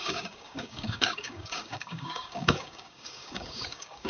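Scattered knocks and bumps on a small fishing boat's hull and deck while a handline is hauled in on a hooked blue marlin, with two louder knocks a second or so in and again near the middle.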